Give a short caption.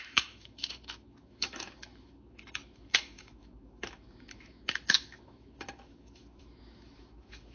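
Fork and fingers prying apart the shell of a cooked lobster claw and pulling out the meat: irregular sharp clicks, cracks and scrapes of shell and metal.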